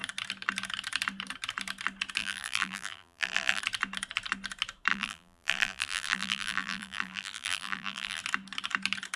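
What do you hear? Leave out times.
Steady, fast typing on a UTD 360C mechanical keyboard: lubed linear switches (Kailh Red stems in Gateron KS-3 housings), aluminum plate, O-ring gasket mount and PBT keycaps. The keystrokes are dense and continuous.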